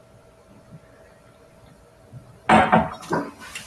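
Near quiet while the bourbon is sipped. About two-thirds of the way through there is a sudden sharp knock, the tasting glass meeting the stone counter, followed by brief breathy noises from the taster.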